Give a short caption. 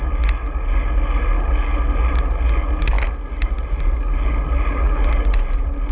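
Wind buffeting and road rumble on a front-mounted action camera while riding along a bike lane, with frequent sharp clicks and knocks from bumps in the road.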